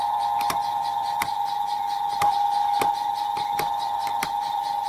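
Steady electrical whine from a Transwave static phase converter running a three-phase motor, crossed by sharp clicks every half second to a second as its selector switch is turned to find the setting with the lowest current.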